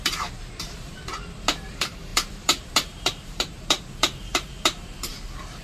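Metal spatula knocking and scraping against a metal kadhai while mashed boiled potatoes are stirred in sugar syrup. A few scattered clacks at first, then a steady run of sharp knocks, about three a second, through the middle.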